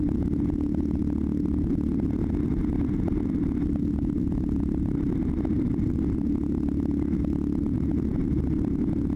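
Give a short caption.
Polaris Predator 500 ATV's single-cylinder four-stroke engine running steadily at riding speed, heard from a helmet-mounted camera.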